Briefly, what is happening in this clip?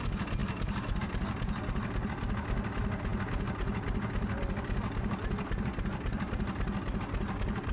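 Vintage stationary engine running steadily with a rapid, even beat, driving a small dynamo by a flat belt.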